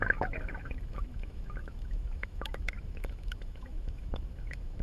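Water gurgling and sloshing around a camera held just under the surface. There is a bubbly burst in the first second, then scattered small clicks and pops over a steady low rumble.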